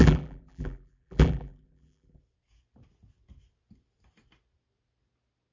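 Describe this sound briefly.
Countertop blender running on a jar of lemon pieces, mint leaves, sugar and water.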